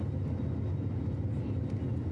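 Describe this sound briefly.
Airbus A321 jet engines at takeoff thrust heard from inside the cabin: a loud, steady roar with a deep rumble through the takeoff and initial climb.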